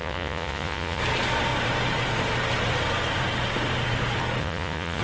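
Mercedes-Benz C300 convertible's turbocharged four-cylinder engine running steadily at idle as the car rolls slowly out of the garage.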